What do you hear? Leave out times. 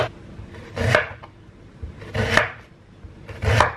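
Chef's knife chopping bell peppers and onion on a wooden cutting board.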